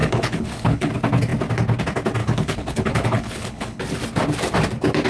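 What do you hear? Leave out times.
Plastic bags of soybeans being handled and pricked with a thin skewer: rapid crackling and clicking of thin plastic, with a few sharper, louder snaps. The holes are air vents punched in the bagged soybeans so the tempe can ferment.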